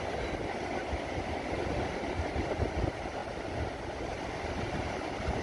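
Ocean surf breaking and washing up the beach in a steady rush, with a low, uneven rumble of wind buffeting the microphone.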